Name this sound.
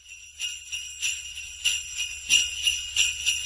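sleigh bells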